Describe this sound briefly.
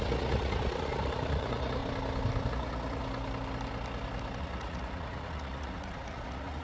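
Scania R500 truck's 13-litre straight-six diesel engine idling steadily.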